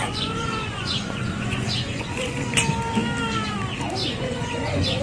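Birds chirping: many short, high chirps repeating, with a few drawn-out calls that rise and fall in pitch over about a second each. A sharp click near the end.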